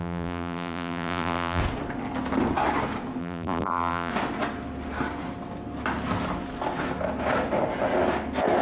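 Dishes and utensils being handled while dinner is prepared: scattered light clinks and knocks, with two sharper knocks about three and a half and eight and a half seconds in, over a faint steady hum.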